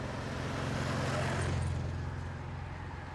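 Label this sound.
motorcycle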